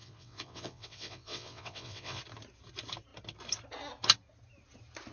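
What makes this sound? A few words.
rooster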